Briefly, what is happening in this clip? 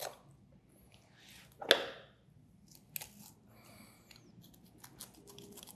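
Thin filleting knife cutting a fillet away from a flatfish's bones: soft, scattered crunching and scraping strokes as the blade runs along the rib bones.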